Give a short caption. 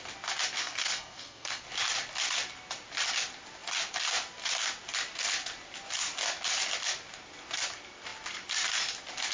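A 3x3 speedcube being turned at speed.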